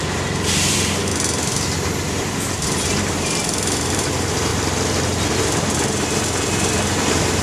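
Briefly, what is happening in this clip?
Bus engine and running noise heard from inside the passenger cabin.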